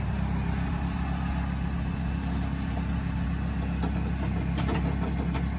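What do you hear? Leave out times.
Vermeer tracked mini skid steer's engine running steadily.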